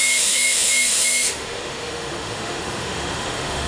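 Loud pneumatic air hiss from a city bus with a rapid high-pitched warning beep pulsing over it. Both cut off suddenly about one and a half seconds in, leaving low traffic noise.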